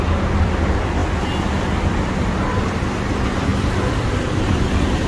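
City street noise: a steady low rumble of traffic with an even low hum.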